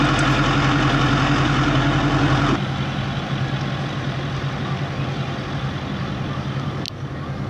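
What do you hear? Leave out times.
Ford Super Duty pickup truck engine idling steadily.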